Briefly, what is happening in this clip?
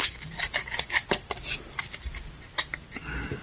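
Pokémon trading cards handled in a hand-held stack, slid and flicked one by one from back to front. They make a run of light, irregular snaps and rustles.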